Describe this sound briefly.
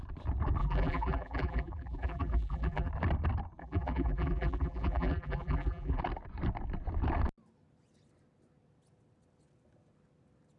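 Coleman instant tent's fabric rustling and flapping as it is handled, with wind buffeting the microphone and knocks from the handheld camera.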